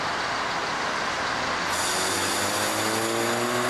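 Gas hissing steadily out of a shaken 2-litre bottle of birch beer through its loosened cap. The hiss starts suddenly about halfway through, with a faint rising whine under it.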